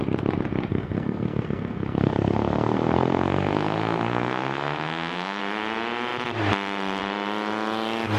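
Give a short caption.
Go-kart powered by a 1975 Hercules W2000 single-rotor Wankel motorcycle engine, driven hard: the engine revs up and down continuously.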